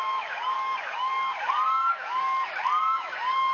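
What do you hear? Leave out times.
Several emergency-vehicle sirens sounding at once, overlapping: quick repeating yelp tones over slower rising-and-falling wails, with a long, slowly falling tone beneath them.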